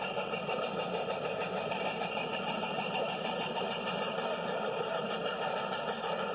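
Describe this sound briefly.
Steady running noise of a moving road vehicle.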